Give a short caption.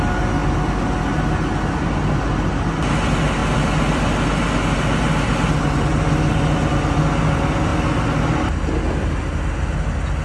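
Heavy diesel engine running steadily at constant speed, its sound shifting a few times.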